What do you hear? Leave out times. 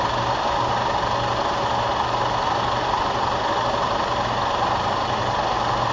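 Steady hiss of compressed air from a Kool Mist nozzle blowing chips clear while a DoAll vertical mill's end mill cuts a keyway in a 1018 cold-rolled steel shaft, over the mill's motor hum.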